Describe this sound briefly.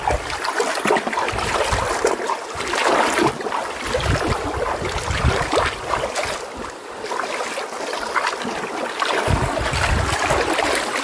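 River water rushing steadily, with irregular gusts of wind buffeting the microphone.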